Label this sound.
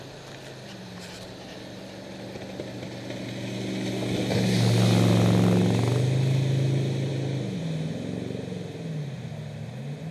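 jet boat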